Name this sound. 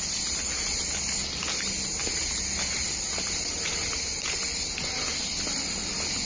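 insects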